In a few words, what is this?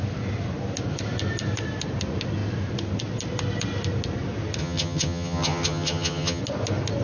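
clicks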